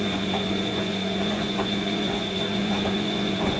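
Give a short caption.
Bosch Maxx 5 front-loading washing machine in its wash cycle, the drum turning laundry over: a steady motor hum with a high whine, and frequent soft knocks as the wet clothes drop inside the drum.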